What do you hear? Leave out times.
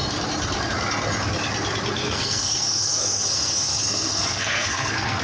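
An engine running steadily with a constant low hum under general construction-site noise.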